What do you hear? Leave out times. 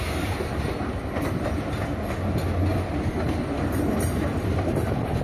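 Freight train of grain hopper wagons rolling past, wheels clattering on the rails in a steady rumble.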